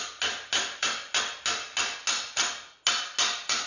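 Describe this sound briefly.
Hammer striking a steel T-dolly held against a sheet-steel reinforcement plate in a bench vise, rolling over the plate's bent edge.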